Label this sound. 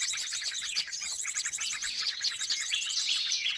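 songbird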